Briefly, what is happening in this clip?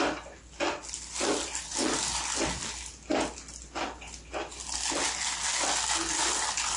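Close-miked eating sounds: wet chewing and mouth noises, with a plastic-gloved hand crinkling and squelching as it pulls enoki mushrooms and a whole braised octopus through thick sauce in the pan.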